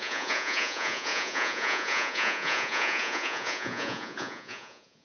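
Audience applauding with many people clapping, the applause dying away near the end.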